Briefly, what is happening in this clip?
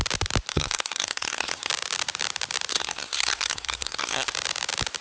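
Miracle Fireworks 'Ice Cream' ground fountain burning: a steady hiss of spark spray under dense crackling.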